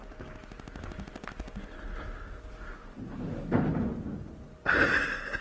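A basement door being tried from outside: handle and door rattling and banging, with a sudden loud burst about five seconds in followed by a quick run of sharp knocks.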